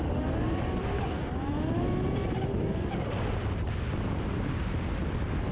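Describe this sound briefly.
Drift car engine heard from an onboard camera, its revs swinging rapidly up and down through the corners over a constant rushing noise.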